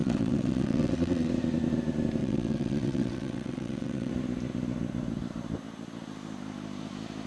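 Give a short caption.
Sport motorcycle engine running steadily.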